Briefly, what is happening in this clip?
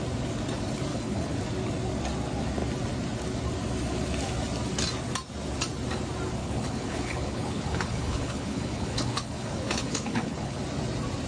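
Vegetables frying in butter on a teppanyaki steel griddle, sizzling steadily, with a metal spatula scraping and clicking against the griddle now and then. A steady low hum runs underneath.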